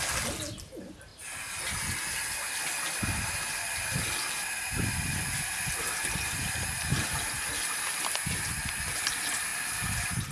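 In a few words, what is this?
water tap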